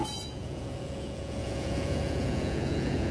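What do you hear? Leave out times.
English Electric Class 20 diesel locomotives running past close by.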